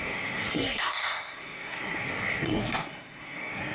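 Glass lid being set on a metal cooking pot: a couple of light clinks about a second in, then a heavier knock just under three seconds in as it settles, over a steady hiss.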